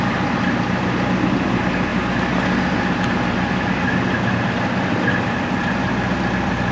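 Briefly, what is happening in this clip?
Fire trucks' engines idling steadily, a continuous even hum.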